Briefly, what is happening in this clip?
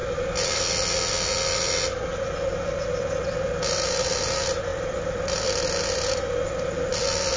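An electro-fishing inverter running off a car battery under a load of incandescent bulbs: a steady electrical whine.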